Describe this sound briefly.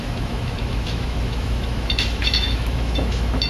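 A few light clicks and one short metallic ping from the poles of a fabric display frame being handled and seated, over a steady low hum.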